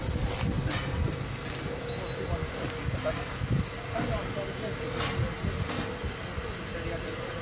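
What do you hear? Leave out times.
Steam locomotive Flying Scotsman (LNER A3 Pacific) standing with steam hissing from its cylinder drain cocks, a faint steady tone running through it and people's voices in the background.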